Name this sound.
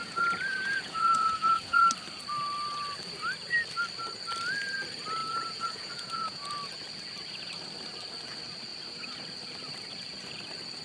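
bird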